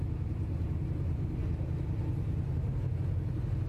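Motor tour boat's engine running with a steady, loud low rumble.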